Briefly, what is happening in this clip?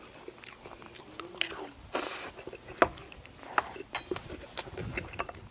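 Close-up mouth sounds of a man eating: chewing, biting and slurping food, with small scattered clicks and taps and a few louder bursts of eating noise.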